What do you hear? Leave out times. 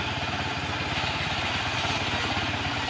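Homemade sawmill bandsaw running steadily and loud, its band blade sawing acacia planks as they are pushed through.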